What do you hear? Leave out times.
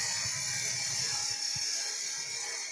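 Woodturning tool cutting into a small piece of wood spinning on a lathe, a high, hissing cut that comes in three spells.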